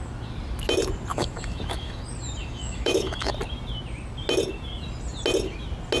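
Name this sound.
knocks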